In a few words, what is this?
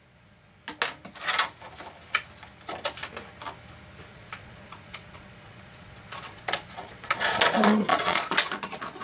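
scissors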